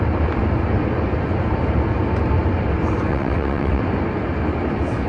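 A car driving slowly, heard from inside the cabin: a steady low rumble of engine and tyres with a wash of road noise.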